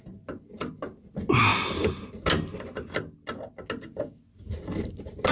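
A hand Phillips screwdriver working a screw on an RV refrigerator's gas valve assembly: irregular sharp clicks and knocks of metal on metal, with a short scrape about one and a half seconds in.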